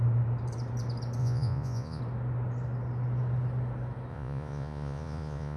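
Birds chirping, with quick runs of high chirps about a second in and fainter ones later, over a steady low hum that stops near the end.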